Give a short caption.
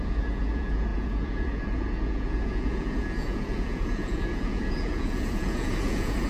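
TEP70BS diesel passenger locomotive's engine rumbling as it approaches, growing steadily louder.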